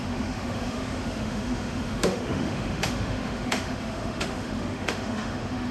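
Steady low machinery hum, with five sharp knocks evenly spaced a little under a second apart, starting about two seconds in.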